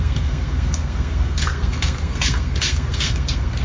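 Sticky slime squishing and crackling as it is worked between the fingers: a run of short, sharp crackles from about one and a half seconds in, over a low steady hum.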